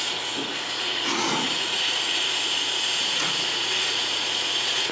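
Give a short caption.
Steady hiss of a scratch-start DC TIG arc with argon shielding gas flowing through the torch, tack welding 10-gauge stainless steel at about 90 amps.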